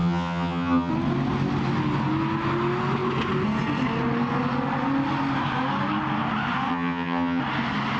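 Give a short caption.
Several drift cars in a tandem drift, their engines revving up and down over and over as they slide, with tyres skidding and squealing.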